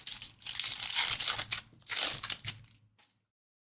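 Foil wrapper of a Topps Chrome soccer card pack being torn open and crinkled, with two louder rips about a second apart.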